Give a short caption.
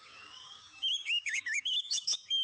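Oriental magpie-robin (kacer) singing.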